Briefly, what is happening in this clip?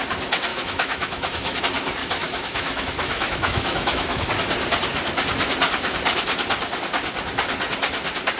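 Steam locomotive 3801 hauling its train, heard from an open carriage window: a loud, steady rush of exhaust, wheel-on-rail noise and wind, with a fast, even rhythm running through it.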